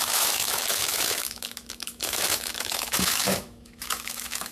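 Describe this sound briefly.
Plastic food packets and a paper instruction sheet crinkling and rustling as they are handled: the sealed bag of ramen noodles and the wrapped seaweed sheet. The rustling comes in irregular stretches.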